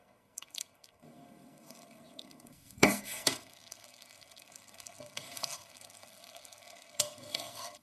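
A metal spoon stirring and scraping through a thick, sizzling mushroom and soy sauce in a stainless steel pan, with a few sharp knocks of the spoon against the pan about two and a half seconds in and near the end.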